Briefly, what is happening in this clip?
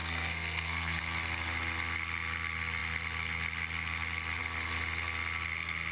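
Paramotor engine and propeller running steadily in flight, a constant drone with no change in throttle.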